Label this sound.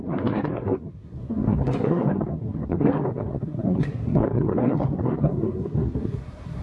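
wind noise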